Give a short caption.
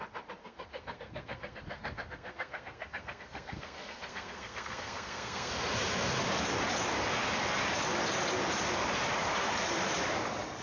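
LMS Black 5 4-6-0 steam locomotive working hard.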